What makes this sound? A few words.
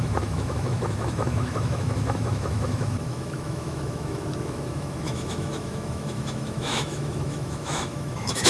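dog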